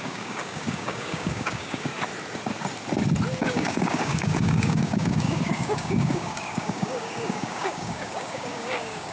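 Hoofbeats of a cantering horse on sand arena footing, a string of dull thuds that grows loudest about halfway through as the horse passes close by.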